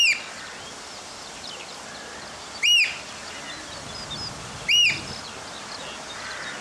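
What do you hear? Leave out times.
Eurasian oystercatchers calling.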